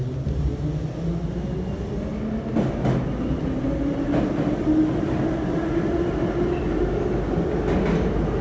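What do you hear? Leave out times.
Soviet-built Em-series (81-501/502/503) metro train accelerating away from a station.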